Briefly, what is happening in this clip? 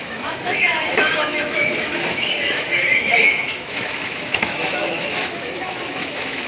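Supermarket background sound: indistinct voices of shoppers and staff over a steady hubbub.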